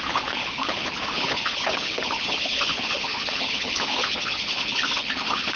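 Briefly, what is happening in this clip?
Crisp clicks and crackles of fresh green leaves being folded around a cake and pierced with a thin bamboo pin. The handling sounds come over a steady high-pitched hiss.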